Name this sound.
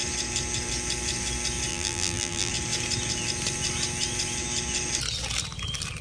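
engine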